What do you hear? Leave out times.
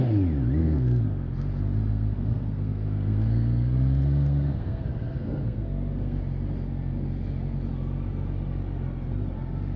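Sport motorcycle engine, heard from the rider's helmet camera, running at low revs through a slow cone course.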